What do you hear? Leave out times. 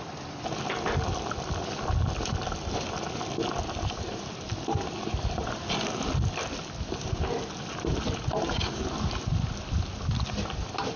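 Wooden spatula stirring a large aluminium pot of simmering bean and lentil soup.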